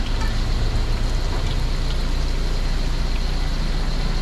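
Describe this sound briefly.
An engine running at idle: a steady low rumble.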